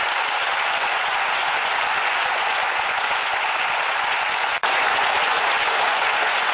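Theatre audience applauding: dense, sustained hand-clapping from many people, dropping out for an instant about four and a half seconds in.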